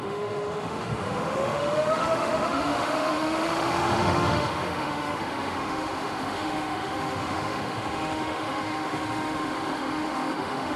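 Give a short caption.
Sur-Ron X electric dirt bike's motor and belt drive whining as it rides.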